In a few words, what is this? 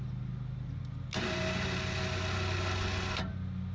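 electric winch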